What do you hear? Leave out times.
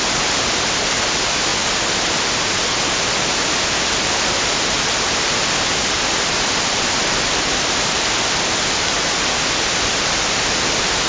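A steady, even hiss with no other sounds.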